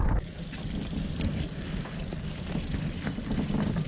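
Wind rushing over the microphone on a moving chairlift: loud for the first moment, then dropping suddenly to a steady low rush with a few faint ticks.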